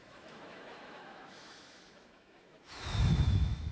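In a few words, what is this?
human sigh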